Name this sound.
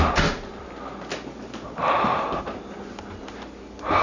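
shower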